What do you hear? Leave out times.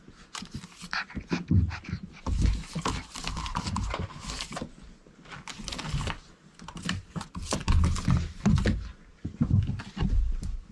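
Four-week-old Irish Setter puppies scrambling about on blankets in their pen: scuffling, the odd small dog noise and irregular thumps.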